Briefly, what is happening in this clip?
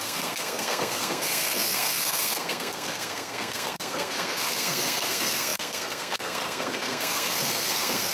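Automatic disposable-needle assembly machine running.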